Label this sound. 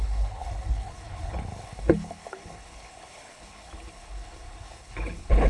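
water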